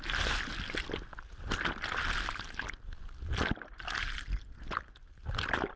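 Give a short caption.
Surf water churning and splashing around a camera caught in breaking whitewater.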